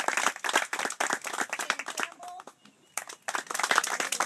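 A group of people applauding with hand claps. The clapping dies away briefly a little past halfway, then picks up again.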